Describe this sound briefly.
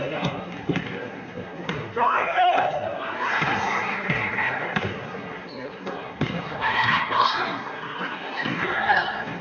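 Basketball bouncing on a hardwood gym floor during play, with players and spectators shouting, echoing in a large gym.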